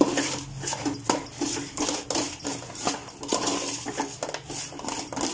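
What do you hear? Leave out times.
Metal spoon stirring and scraping a thick, sticky jaggery-coated mass of fried banana pieces around a metal pot, with repeated irregular scrapes and knocks against the pot.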